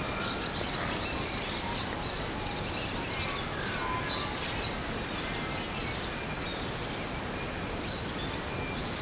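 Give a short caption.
Birds chirping in open bushland.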